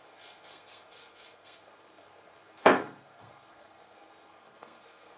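Aerosol can of gun oil spraying in a quick run of short hisses, about five a second, onto a shotgun receiver, followed by a single sharp knock near the middle.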